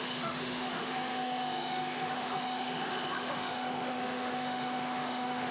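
Corded electric leaf blower running steadily, a rush of air over a constant motor hum, with a higher steady tone joining about a second in.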